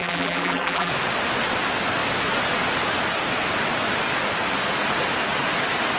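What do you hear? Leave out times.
Heavy rain pouring steadily onto a wet paved street, a dense, even hiss.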